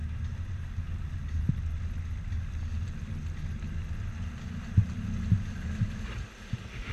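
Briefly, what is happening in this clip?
Motorboat engine running steadily under way.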